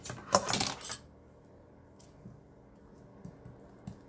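A brief clatter of small hard objects being handled, lasting about a second near the start, followed by a few faint taps.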